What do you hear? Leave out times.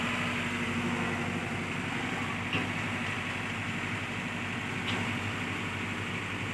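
Hyundai compact excavator's diesel engine running as the machine tracks onto a truck bed.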